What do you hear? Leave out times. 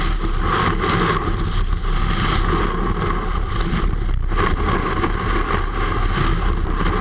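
Snowboard sliding and carving over packed snow, picked up by a camera mounted on the board: a continuous rushing scrape that rises and falls as the board turns.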